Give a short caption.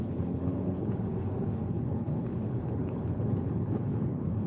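Car engine and road noise heard from inside the cabin.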